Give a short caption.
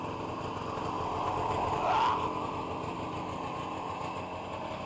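Polaris Indy 440 snowmobile's two-stroke engine idling steadily.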